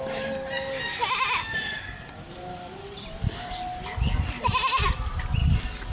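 Goat bleating twice, a short wavering bleat about one and a half seconds in and another about four and a half seconds in. Low thumps fill the second half.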